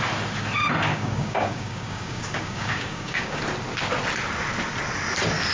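A door being handled: a click and a brief creak at the start, a louder knock about half a second in, a lighter knock just after, then scattered soft clicks.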